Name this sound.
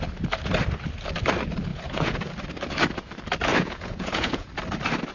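footsteps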